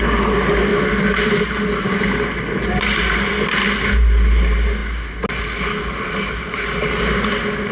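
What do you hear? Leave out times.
Ice hockey skates scraping and carving the ice around the goal, with a few sharp knocks of sticks and puck.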